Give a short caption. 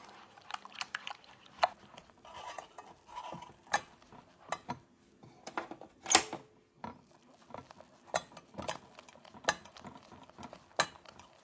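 Silicone spatula stirring and scraping egg-yolk custard in a small stainless steel saucepan, with frequent knocks and clinks against the pan.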